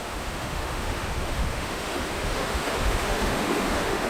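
Steady rush of open-ocean waves and wake around a sailing catamaran under way, with wind buffeting the microphone in uneven low rumbles.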